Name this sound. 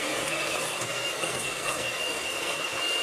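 hand mixer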